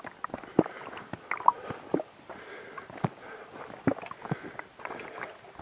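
Footsteps walking along a dirt forest trail, with irregular small knocks and clicks at an uneven pace.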